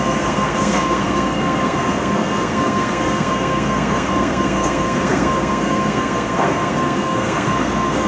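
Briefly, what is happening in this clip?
Commercial laundromat dryer running loudly: a steady rumble from the tumbling drum with a constant whine over it. A few short beeps sound faintly now and then.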